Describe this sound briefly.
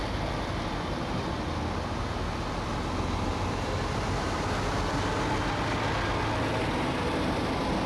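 Convoy of heavy trucks, MAN and DAF among them, driving slowly past one after another with their diesel engines running. The sound swells as each truck passes and eases briefly between them.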